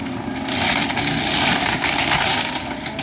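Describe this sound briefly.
Wacker Neuson ET65 mini excavator's diesel engine running steadily under load, driving a hydraulic forestry mulcher whose spinning rotor chews through shrubs and branches.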